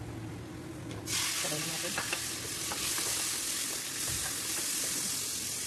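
Chopped onions and tomatoes hit hot oil in a frying pan, and about a second in the pan starts sizzling loudly and keeps sizzling steadily, with the light scrape and clicks of a wooden spoon stirring.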